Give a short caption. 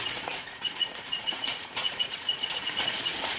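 Wooden tank track running around its wooden sprocket and road wheels, its wooden links clattering with a fast, even ticking.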